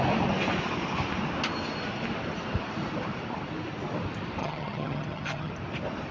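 Steady outdoor city background: a low, even rumble of distant road traffic, with a brief swell of hiss at the very start.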